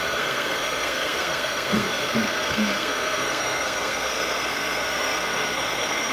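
Embossing heat gun blowing steadily as it melts embossing powder on a stamped card, a rushing fan with a thin high whine. Three brief low bumps come close together about two seconds in.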